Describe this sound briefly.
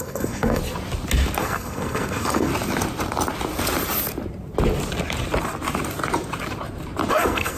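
Backpack zipper being pulled, with rustling and light knocks as things are taken out.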